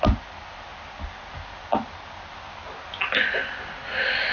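Sparse, sharp clicks of a computer mouse button: one about a quarter second in, a fainter one near the two-second mark, with a few small ticks between, then a soft hiss near the end.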